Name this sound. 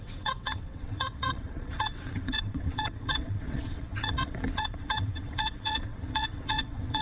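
metal detector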